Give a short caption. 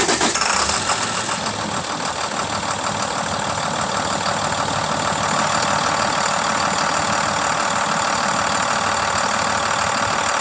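2008 International MaxxForce DT inline-six diesel engine, just started.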